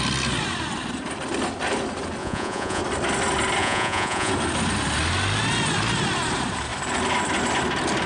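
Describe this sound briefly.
Long-tail boat engine pushing a loaded ferry barge, running steadily.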